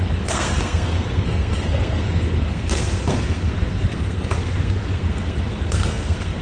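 Badminton rackets striking a shuttlecock during a rally: sharp cracks a few seconds apart, four in all, the first under half a second in and the last two close together near the end. A steady low hum runs underneath.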